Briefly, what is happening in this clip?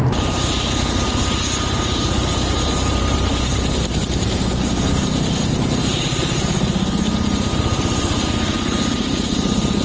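Ka-52 attack helicopter's rotors and turbine engines running steadily. The sound changes abruptly several times.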